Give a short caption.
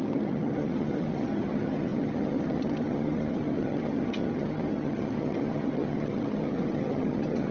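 Steady jet engine and airflow noise heard inside an airliner passenger cabin during the descent to land.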